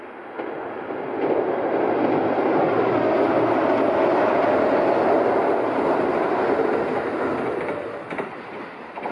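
Kintetsu 23000 series Ise-Shima Liner electric express train passing at speed over a girder bridge: its running noise grows over the first couple of seconds, holds loud for about five seconds, then fades, with a few wheel clicks as it goes.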